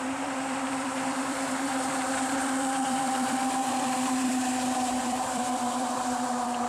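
Electric jet drive of a DIY jet kayak running at speed: its motors spinning the water-jet impeller give a steady whine over the rushing hiss of spray off the hull.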